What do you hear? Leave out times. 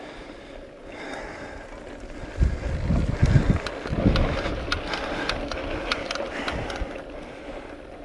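Riding over rough ground: wind buffeting the microphone.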